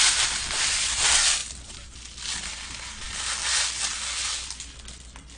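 Empty foil trading-card pack wrappers being crumpled and gathered up by hand: a run of loud crinkling rustles in several bouts, with small sharp crackles between them.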